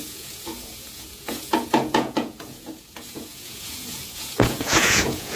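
Chopped onion, garlic and ginger sizzling in mustard oil in a nonstick pan while a wooden spatula stirs and scrapes them. A sharp knock about three-quarters of the way in is followed by a brief louder sizzle, and a second knock comes near the end.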